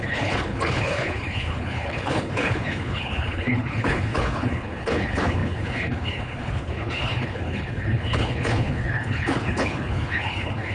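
Freight train of container flat wagons rolling past slowly: a steady low rumble with wheels knocking over rail joints at irregular intervals and short, high wheel squeals.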